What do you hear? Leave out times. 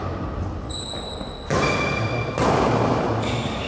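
Badminton rally: three sharp racket hits on the shuttlecock.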